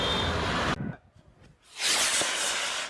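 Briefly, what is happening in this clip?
A vehicle driving past on a highway.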